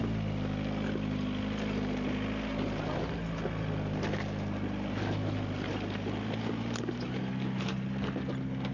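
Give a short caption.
Suzuki Samurai's 1.9 ALH TDI four-cylinder turbo-diesel crawling over rocks at low revs.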